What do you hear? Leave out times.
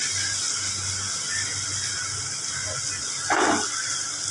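Mashed eggplant sizzling in oil in a metal frying pan, slowly growing quieter.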